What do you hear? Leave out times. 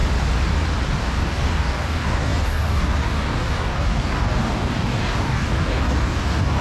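City street in the rain: road traffic running on wet pavement, a low rumble under a steady hiss of rain.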